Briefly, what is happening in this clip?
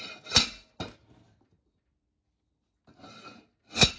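A steel pipe slid over an axle shaft, rammed again and again against a new ball bearing to drive it down onto the shaft: sharp metallic clanks with a ringing tail, coming in groups of two or three with short pauses between.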